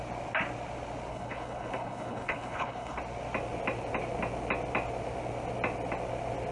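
Spoon clicking and scraping against a bowl while cooked basmati rice is mixed with saffron water: light, irregular taps, the sharpest at the start and about half a second in, over a low steady hum.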